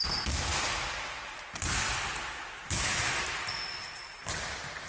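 Basketball bouncing on a wooden gym floor: about five sharp thuds, roughly a second apart, each ringing on in the echo of a large hall.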